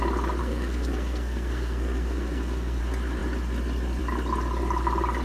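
Steady low hum and gentle water movement of a running saltwater aquarium, its pump circulating the water. A faint high tone comes in briefly near the start and again near the end.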